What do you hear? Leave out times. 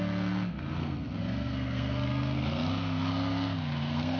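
4x4 truck engines revving hard as they drive through a flooded mud pit, the pitch climbing and dropping again and again, with the hiss of muddy water spraying.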